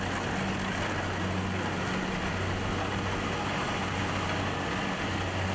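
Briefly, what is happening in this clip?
Kubota rice combine harvester's diesel engine running loud and steady.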